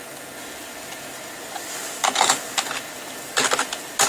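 Keystrokes on a PS/2 computer keyboard: after about two seconds of quiet, several quick clusters of key clicks as a short command is typed.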